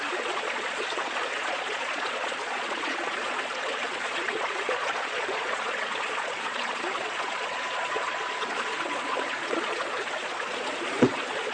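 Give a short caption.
Shallow rocky stream rushing steadily.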